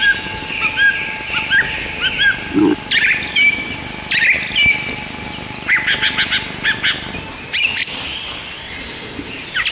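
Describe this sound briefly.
Small birds calling through the whole stretch: short chirps, rising and falling whistled notes and quick rattling trills, one after another.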